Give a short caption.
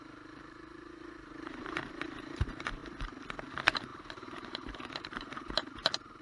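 Dirt bike engine running while riding a rough dirt trail, its note rising and falling a little with the throttle.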